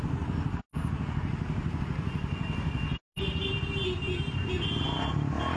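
Engines of a group of motorcycles and scooters running at low rally speed, a dense rumble. The audio cuts out completely twice, briefly, about half a second in and about two and a half seconds in, and after the second cut a steady high tone runs alongside the engines.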